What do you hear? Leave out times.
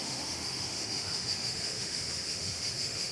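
Cicadas singing in the trees: one continuous high, shrill buzzing chorus, over a low steady rumble.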